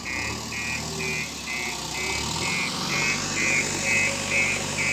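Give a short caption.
JCB backhoe loader's diesel engine running, its pitch stepping up and down as it works.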